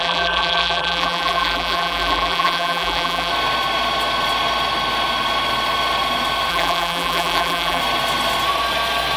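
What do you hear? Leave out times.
Paulimot PM4000 metal lathe running with a steady high whine and hiss while turning chips.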